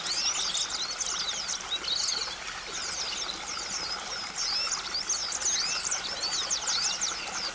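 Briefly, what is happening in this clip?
Running water of a stream flowing steadily.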